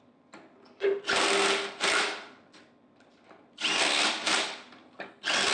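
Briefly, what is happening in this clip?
Cordless impact driver with a socket running bolts down on the head of a Hypro D50 diaphragm pump, in about nine short bursts, often two close together. This is the pump head being bolted back on after a new diaphragm has been fitted.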